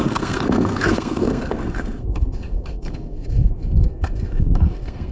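Ice skate blades gliding and scraping over bare, glassy lake ice, a continuous hiss. About one and a half seconds in this gives way to a few scattered light clicks and taps over a low rumble.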